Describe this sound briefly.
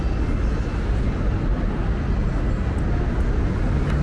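City street traffic noise at a busy intersection.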